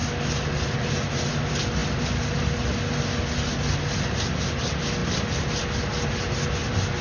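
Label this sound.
sponge scrubbing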